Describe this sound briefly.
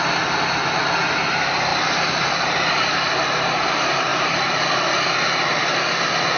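Marshall 702 tractor engine running at a steady speed with a Kverneland bale wrapper hitched behind.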